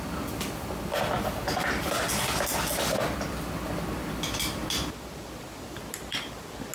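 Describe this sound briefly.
Clatter and clicks of handling a small plastic electrical switch, tools and multimeter test leads on a workbench.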